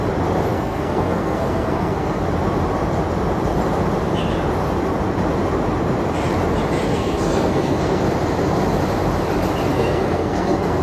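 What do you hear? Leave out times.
New York City 7 subway train running between stations, heard from inside the car: a steady rumble and rattle of the wheels on the rails.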